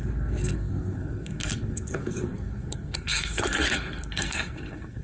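Trading cards handled on a wooden table: soft sliding and light clicks and taps as cards are picked off the stack and laid down, with a quick cluster of clicks a little past the middle.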